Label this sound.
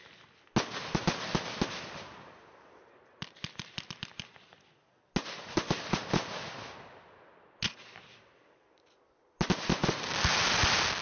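fireworks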